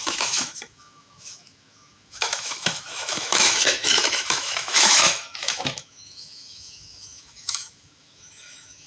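Cardboard box of an LED downlight being handled and opened by hand: papery rustling and scraping of the box flaps and card insert in irregular bursts, loudest in the middle, then near quiet with one light click.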